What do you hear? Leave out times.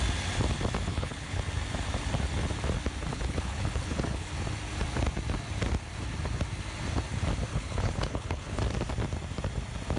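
Motorcycle cruising at highway speed, around 90 km/h, its engine and road noise under a heavy, steady rumble of wind on the microphone.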